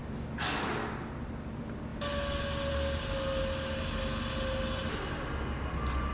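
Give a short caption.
Forklift repair-shop noise: a steady machine hum.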